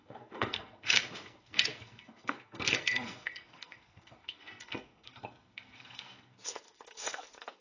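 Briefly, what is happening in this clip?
Rusty, unrestored Wright Model 45 screw chain hoist being worked by hand, its iron chains clinking and rattling against the hoist in irregular bursts.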